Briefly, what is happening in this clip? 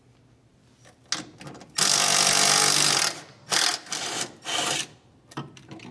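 Cordless drill with a socket backing out the half-inch bolts that hold a washer's drive motor to the transmission.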